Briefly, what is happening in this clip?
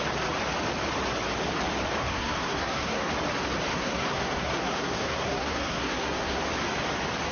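Shallow stream rushing over rocks in small waterfalls, with the microphone right at the water, giving a loud, steady rush of white water.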